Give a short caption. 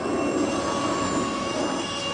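Twin 70 mm electric ducted fans (E-flite V-15 units on BL15 motors) of an RC Su-34 model jet running in flight: a steady whine of several tones over a rush of air.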